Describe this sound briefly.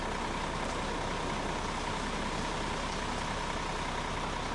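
Steady rain falling into standing water, with a heavy truck nearby.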